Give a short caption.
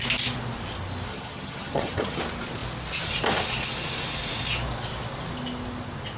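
Aerosol spray paint can spraying in a run of short hissing bursts.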